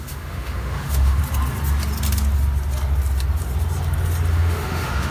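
A steady low rumble with faint scattered clicks of plastic as a laptop's palmrest cover panel is handled and lifted off.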